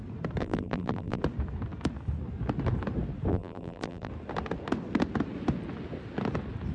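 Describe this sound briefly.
Aerial fireworks display going off in rapid succession.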